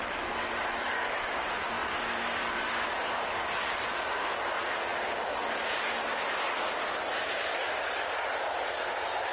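Jet airliner passing close by, its engines loud and steady throughout.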